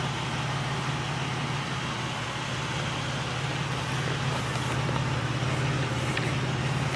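2000 Buick Century's 3.1-litre (3100) V6 idling steadily, with one brief click near the end.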